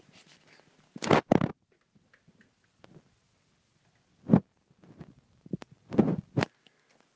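A few short scuffing noises: two close together about a second in, one about four and a half seconds in, and a longer one around six seconds, with faint ticks between.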